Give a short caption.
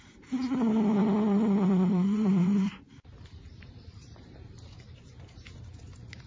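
A dog vocalizing.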